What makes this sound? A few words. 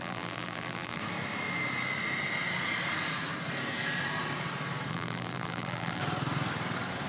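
road traffic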